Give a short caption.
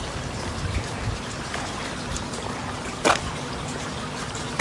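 Steady rain pattering on the harbour water and wet jetty.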